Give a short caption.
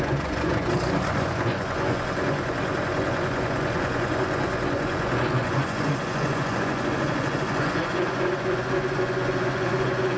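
A tractor engine drives a Bush Hog Model 305 rotary cutter through the PTO, with the cutter's gearbox and blade spinning.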